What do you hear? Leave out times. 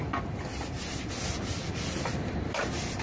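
Steady rubbing and scraping with a few sharp knocks.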